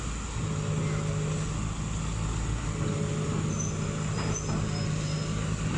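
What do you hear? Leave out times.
Floating excavator's diesel engine running steadily under load as the boom lifts the bucket.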